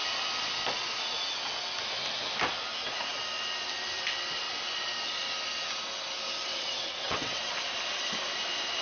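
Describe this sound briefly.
Vacuum cleaner running with a steady hissing whine that slowly gets a little quieter, broken by four short sharp clicks.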